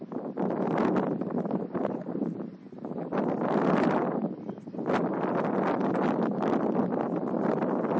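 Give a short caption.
Wind buffeting the microphone in gusts.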